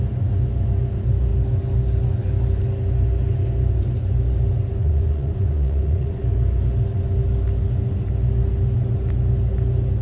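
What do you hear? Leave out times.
Tour boat's engine running with a steady low drone and hum.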